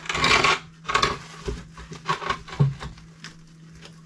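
A wooden box made of scrap wood is shoved and scraped into a tight opening in a concrete block wall: several rubbing, grating pushes, the loudest first, then a knock as it seats snugly.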